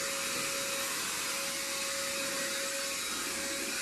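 Small handheld vacuum cleaner running steadily while vacuuming crumbs off a floor mat, its motor giving a constant whine over the rush of air.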